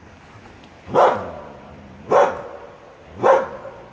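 Young Siberian husky barking three times, about a second apart, at a bear cub it has treed.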